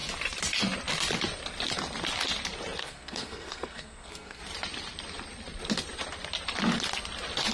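Footsteps crunching through dry leaf litter, twigs and fallen palm fronds, with branches and leaves brushing past: irregular sharp crackles and rustles.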